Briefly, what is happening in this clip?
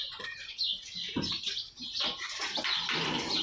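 Birds chirping.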